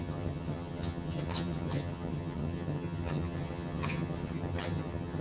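A few light, sharp clicks and taps, about six spread over several seconds, over a steady low hum.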